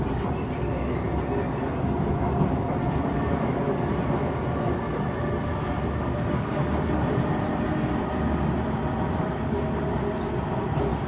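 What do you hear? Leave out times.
Kawasaki C151 metro train running between stations, heard from inside the carriage.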